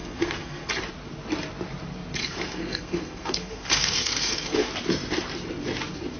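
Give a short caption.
Close-miked crunching and crackling of crushed frozen ice being chewed and scooped with a wooden spoon from a bowl: a continuous run of sharp crunches.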